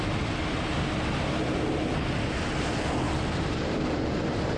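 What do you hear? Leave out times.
Floodwater rushing and splashing against the tractor's tyres and underside as it drives through, a dense steady wash of noise.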